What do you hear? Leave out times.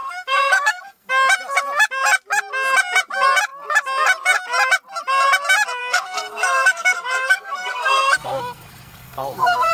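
Canada goose call blown by hand in a fast run of short clucks and honks, calling geese in toward the decoys.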